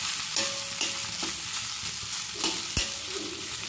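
Perforated steel spatula stirring potatoes in a black iron kadai, with a steady frying sizzle and several sharp clicks and scrapes of metal on the pan, the loudest about three seconds in.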